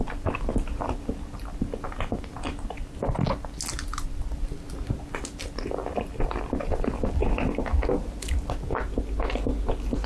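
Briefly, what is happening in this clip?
A person chewing and biting strawberry crepe cake: a dense run of small, wet mouth clicks, with a few sharper clicks now and then.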